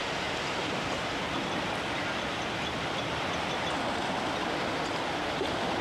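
Steady rush of hurricane wind over whitecapped water. A few low blasts of gusts hit the microphone near the end.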